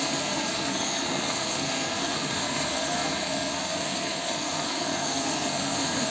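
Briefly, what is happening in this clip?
Forced-draught natural-gas burner on a central-heating boiler, firing: a steady, unbroken rush of fan and flame with a constant hum. The burner has relit to reheat the boiler water after it fell to about 40 °C.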